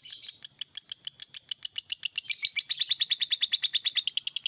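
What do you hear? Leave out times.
A lovebird's long rapid chattering trill, the prized 'ngekek panjang'.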